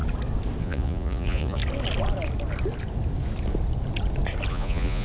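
Kayak paddle strokes in the water, with small drips and splashes, over a low steady rumble; a sharp knock near the end.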